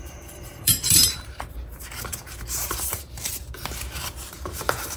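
Handling noise as the suppressor's spanner wrenches are worked out of their box: two quick sharp noises close together about a second in, then light rubbing and small knocks.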